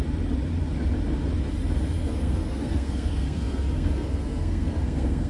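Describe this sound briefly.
Steady low rumble of diesel locomotive engines and a train running past on the adjacent track, heard from inside a heritage railway coach.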